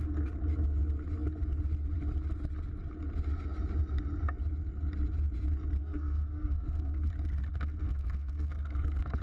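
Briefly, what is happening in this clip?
Mountain bike ridden fast down a dirt trail: a steady heavy rumble of wind and tyres on the microphone, with frequent small rattles and knocks from the bike over the bumps.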